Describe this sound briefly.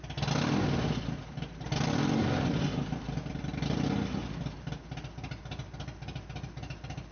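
Silence.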